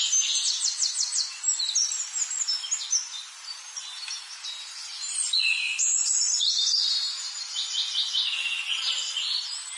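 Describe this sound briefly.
A songbird singing, high-pitched.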